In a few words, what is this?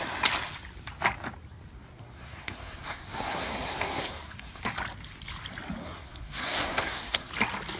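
water splashing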